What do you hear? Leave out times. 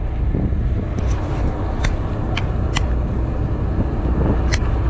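Steady low rumble of the sportfishing boat's engine, mixed with wind on the microphone.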